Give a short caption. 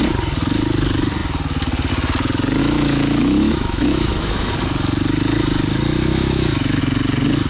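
Husqvarna FE 501's single-cylinder four-stroke engine running hard on a trail ride, its note rising and falling continuously with the throttle.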